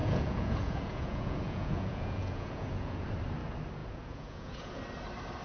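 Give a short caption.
GT8N articulated tram running on street track: a steady rolling rumble with a faint hum, and a few scattered clicks from the wheels and rails.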